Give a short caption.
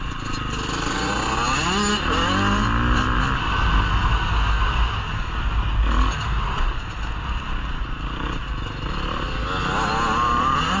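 Motocross bike engine heard from on board, revving up and falling back repeatedly as it rides through the gears.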